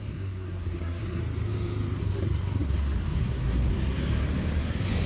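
A car engine running on the street close by: a steady low hum that grows louder toward the end, with a rushing sound near the end.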